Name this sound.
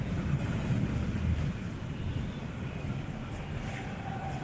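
freight train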